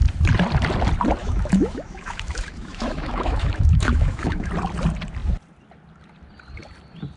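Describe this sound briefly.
Kayak paddling: paddle blades dipping and water splashing and dripping in irregular strokes.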